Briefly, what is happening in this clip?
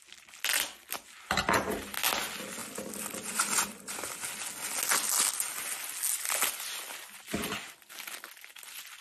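Brown paper and bubble wrap being crumpled and torn off by hand to unwrap a glass jar: irregular crackling rustles with louder bursts now and then.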